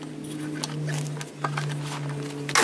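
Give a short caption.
Small metal clicks and clinks of a hex key and seat-post clamp hardware as a bicycle saddle is fitted and tightened, with three louder sharp clanks.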